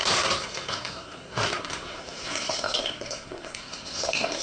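A plastic packet of dry pasta crinkling and rattling as it is handled, twice sharply near the start, then pasta tipped into a pot of boiling water with the water bubbling.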